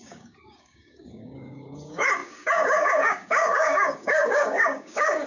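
A run of about six loud animal calls, each around half a second long and pitched, starting about two seconds in.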